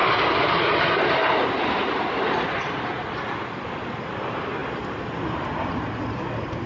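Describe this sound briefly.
Blue Angels jet flying past.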